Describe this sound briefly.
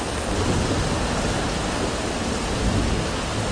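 Heavy rain falling steadily, with thunder rumbling low beneath it.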